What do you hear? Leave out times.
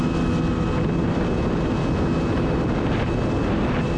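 Kawasaki jet ski's engine running steadily under way, an even hum, with wind buffeting the microphone.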